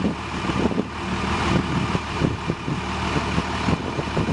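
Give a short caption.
Cummins 5.9-litre inline-six diesel engine of a 1993 Freightliner FL70 truck running steadily.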